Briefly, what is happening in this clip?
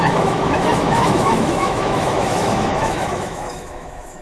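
Diesel-hauled freight train of cement tank wagons passing on a curve.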